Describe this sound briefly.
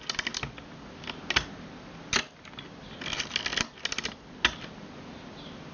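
Small metal parts of a Kodak Retina Ia camera and steel tweezers clicking and tapping as they are fitted onto the camera's top plate.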